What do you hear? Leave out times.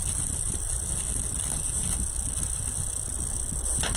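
Steady background hum and hiss, with a few faint clicks and soft rustles from hands handling burlap and mesh craft pieces.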